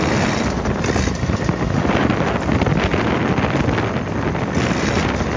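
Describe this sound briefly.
26 hp diesel engine of a Ford lawn mower running steadily while the mower is driven. Its engine note holds steady for the first part.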